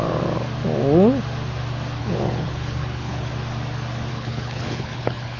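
A person's voice making playful animal-like noises: a falling call, then a louder rising squeal about half a second in and a shorter one near two and a half seconds in. A steady low hum lies under it, and there is a single click about 5 s in.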